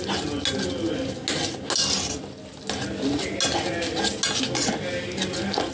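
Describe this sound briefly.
A hand squishing and mashing water-soaked bread in a small stainless-steel pot, with sharp, irregular clinks and knocks against the metal pot.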